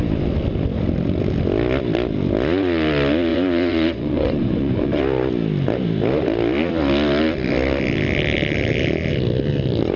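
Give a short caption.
Pit bike engine being ridden hard, revs climbing and dropping again and again through gear changes and corners, heard up close from the rider's helmet.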